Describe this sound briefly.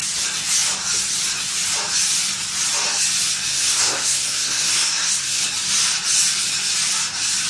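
Spatula spreading Bostik contact adhesive across a panel.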